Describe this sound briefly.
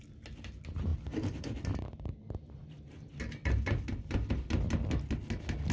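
Knife and fork scraping and clicking against a dish while cutting into a rolled roast.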